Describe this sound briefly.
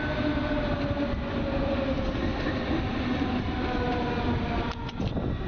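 Deutsche Bahn Class 425 electric multiple unit running past, its electric traction whine sounding in several tones that slowly fall in pitch over the rumble of wheels on rail.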